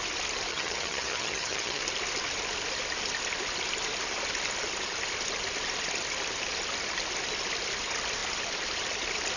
Molavenai, Lithuania, streamlet
streamlet on Molavenai mounds